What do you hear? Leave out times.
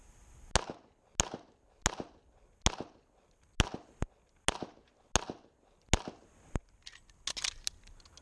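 STI Trojan single-stack pistol in .40 firing major-power-factor loads.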